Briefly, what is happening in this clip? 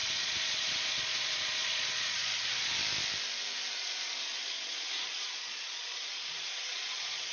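Electric hammer drill boring into a tiled floor for a toilet pan's mounting screws, running continuously.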